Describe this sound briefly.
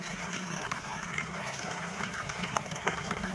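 Shallow, muddy water trickling and splashing steadily.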